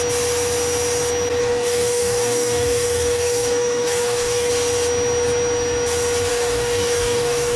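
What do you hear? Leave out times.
Sandblasting cabinet in use: the air-fed blast gun hisses as grit strips bare metal parts, over a steady whine from the cabinet's dust-extraction vacuum. The blast hiss cuts out briefly several times as the trigger is let off.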